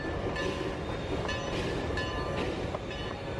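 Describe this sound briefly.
Huckleberry Railroad steam train rolling past: a steady rumble of the cars on the track.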